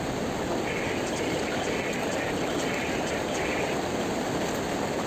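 Facial steamer running with a steady hiss.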